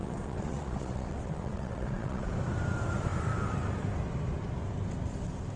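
Steady low rumble of city street background, distant traffic mixed with wind on the microphone, with a faint high whine that falls slightly about two and a half seconds in.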